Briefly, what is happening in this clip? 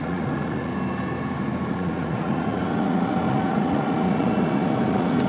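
Light single-engine propeller aircraft's engine and propeller running at low power, heard from inside the cockpit while the plane taxis.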